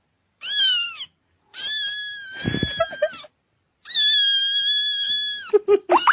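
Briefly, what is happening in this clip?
Very young kitten mewing over and over in high-pitched cries, two of them long and drawn out, the rest short and quick.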